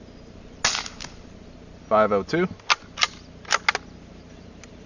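A single shot from a Savage Mark II bolt-action .22 rifle firing an Aguila Super Colibri round, one short sharp crack about a second in. About two seconds later, four short metallic clicks as the bolt is cycled to chamber the next round.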